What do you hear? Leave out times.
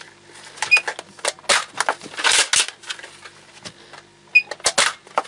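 X-Shot Insanity Berzerko foam-dart blaster being primed and fired several times through a chronograph.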